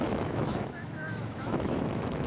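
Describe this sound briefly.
Gator utility vehicle's engine running steadily while driving over a gravel road, with tyre and wind noise.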